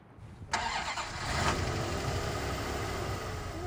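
The 1989 Dodge Dakota Shelby's 318 V8 starting. It catches almost at once, under a second in, rises briefly, then settles into a steady idle with a low rumble.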